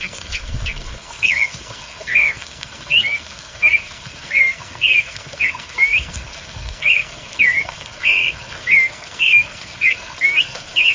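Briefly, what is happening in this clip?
Chalk-browed mockingbird singing a varied run of short chirping notes.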